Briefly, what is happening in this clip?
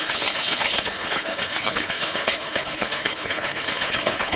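Bowl gouge cutting into a wet spalted beech log spinning on a wood lathe, roughing it round.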